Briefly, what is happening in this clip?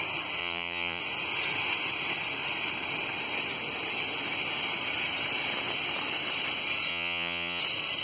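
Loaded iron-ore hopper wagons of a freight train rolling past, a steady hiss of steel wheels on rail.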